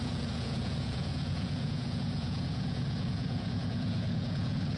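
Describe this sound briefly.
Rebuilt 350 cubic-inch small-block Chevy V8 with a mild cam, running through ceramic-coated headers and dual Magnaflow exhausts.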